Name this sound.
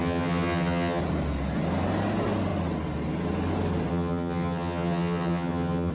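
diesel engine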